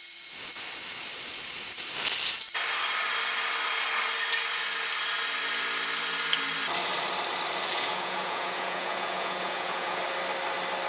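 A drill bit cutting into a steel vise jaw on a milling machine: a steady spindle run with the grinding rub of the cut. The sound changes abruptly about two and a half and six and a half seconds in.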